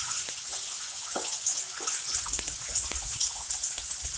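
Chopped onions sizzling and crackling steadily in hot oil in a kadai, with a few light scrapes and taps of a spatula.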